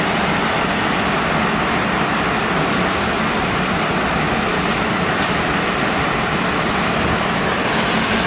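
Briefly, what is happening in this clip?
R32 subway train standing at an elevated platform with a steady hum.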